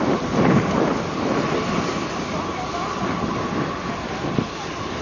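Wind buffeting the microphone aboard a small moving boat, over the rush of water and the boat's engine running with a faint steady whine.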